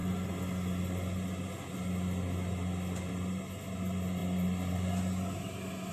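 Kubota DC-70 Plus rice combine harvester running steadily under load in deep mud: a continuous diesel drone that swells and eases about every two seconds.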